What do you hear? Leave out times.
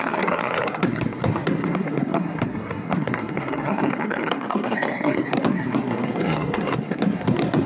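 A fireworks display going off in quick succession.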